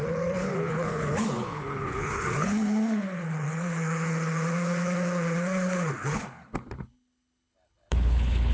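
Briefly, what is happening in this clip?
FPV freestyle quadcopter's motors and propellers whining, the pitch swooping up and down as the throttle changes in flight.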